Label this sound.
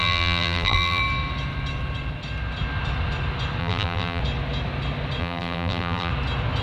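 train horn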